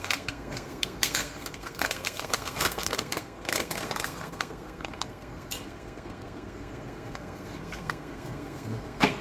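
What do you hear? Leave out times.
A printed plastic ziplock pouch crinkling and rustling as it is handled.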